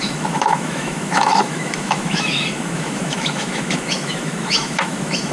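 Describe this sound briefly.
Scattered clicks and knocks of hands working the rubber crankcase breather hose and its plastic fittings off the top of a Mitsubishi Triton's diesel engine.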